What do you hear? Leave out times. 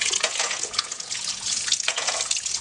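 Tap water running and splashing into a steel pot of African giant snails, with frequent sharp clicks and knocks as the shells are rubbed against each other and the metal pot while they are washed by hand.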